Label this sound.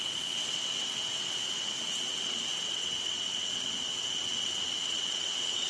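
insect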